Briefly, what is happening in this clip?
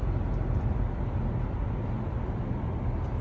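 Car driving at road speed, heard inside the cabin: a steady low rumble of tyres and engine.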